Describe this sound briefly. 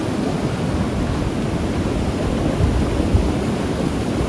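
Ocean surf breaking and foam washing up the beach.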